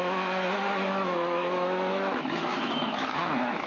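Ford Escort RS Cosworth Group A rally car's turbocharged four-cylinder engine held at high revs at a steady pitch, then lifting off about two seconds in, with the revs dipping and rising unevenly.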